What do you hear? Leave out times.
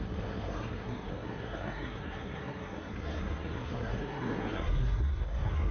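Boeing 787 Dreamliner's jet engines running at high power as the airliner rolls down the runway. The noise gets louder.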